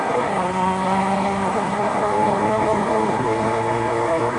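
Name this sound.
engine sound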